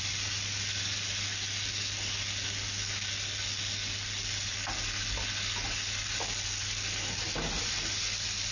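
Diced courgettes sizzling hard in a frying pan over a very high gas flame as they brown. From about four and a half seconds in, the wooden spoons tossing them knock against the pan a few times.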